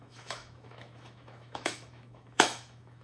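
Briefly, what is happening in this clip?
Sharp plastic clicks and knocks from handling ink pad cases.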